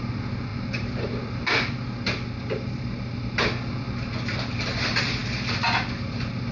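A few scattered knocks and clicks of kitchen things being handled, the loudest about one and a half seconds in, over a steady low hum.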